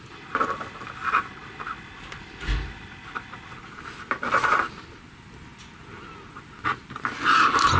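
Light clicks and scrapes of small plastic parts being handled: the water-filled syringe cylinder of a hydraulic robot arm kit being fitted onto its tubing, in short scattered bursts with a small cluster about halfway through and more near the end.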